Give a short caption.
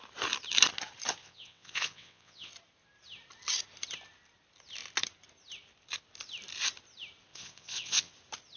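Husk sheaths being torn and peeled by hand from a fresh bamboo shoot.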